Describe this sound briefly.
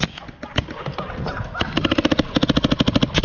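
Paintball markers firing.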